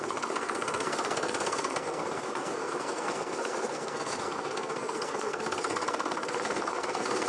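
Go-kart engine running under throttle with a fast, rattling pulse as the kart drives around the track.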